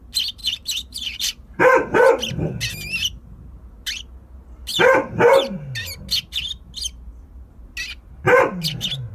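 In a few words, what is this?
sparrow, dog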